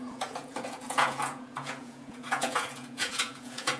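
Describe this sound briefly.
Irregular sharp clicks and knocks of ceramic tiles and tiling tools being handled while setting wall tiles, over a steady low hum.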